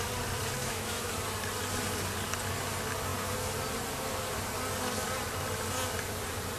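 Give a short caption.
Honeybees at a hive entrance, their buzzing a steady hum.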